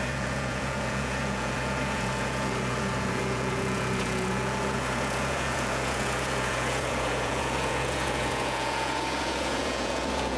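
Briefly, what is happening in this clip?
Kubota loader tractor's diesel engine running steadily under load while it mows tall grass, growing louder as it approaches.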